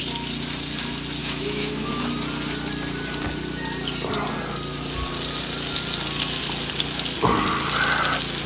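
Floured taimen steaks sizzling in hot oil in a frying pan, a steady hiss, over a faint steady low hum.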